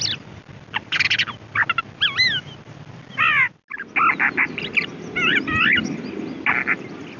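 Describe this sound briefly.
Crested lark singing.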